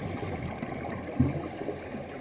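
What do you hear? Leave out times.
Muffled underwater noise picked up through a GoPro's waterproof housing: a steady low rushing with slow swells.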